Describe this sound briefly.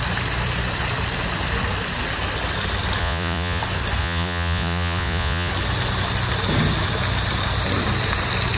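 Water fountain splashing steadily, an even hiss of falling water that holds at one level throughout.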